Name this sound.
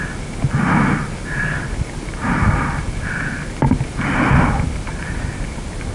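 breathing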